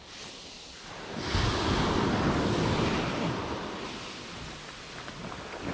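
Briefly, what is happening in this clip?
Surf breaking and washing up a sandy beach, with wind buffeting the microphone.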